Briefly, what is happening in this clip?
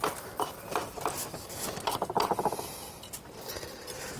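Chef's knife chopping fresh parsley on a wooden chopping board.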